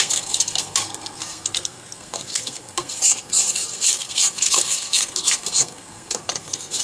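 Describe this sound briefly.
Spatula scraping the sides of a stainless steel stand-mixer bowl and the flat beater, a run of irregular scrapes and light clinks, with the mixer switched off. This is scraping down the creamed butter and egg mixture between mixing steps.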